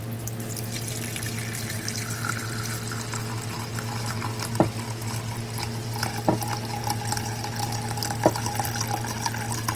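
Whey pouring in a steady stream from a large pot into a cheesecloth-lined colander in a stainless steel sink, splashing as the curds are strained off. Three light knocks come in the second half.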